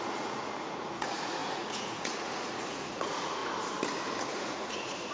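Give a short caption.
Tennis rally.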